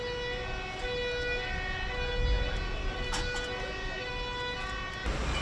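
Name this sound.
siren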